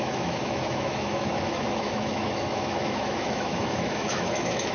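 A machine running steadily with a constant hum, with a few sharp clicks near the end.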